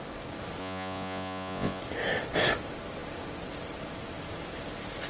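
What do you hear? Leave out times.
Small plastic model-kit parts being handled and fitted.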